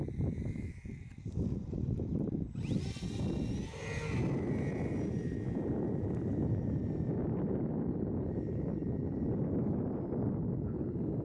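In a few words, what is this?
model airplane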